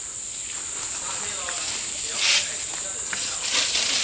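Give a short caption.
A mountain bike coming down a rooty dirt trail.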